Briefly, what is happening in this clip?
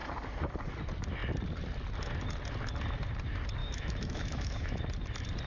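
Mountain bike descending a rough gravel fire road at speed: wind rushing over the microphone with the tyres crunching and the bike rattling over loose rocks.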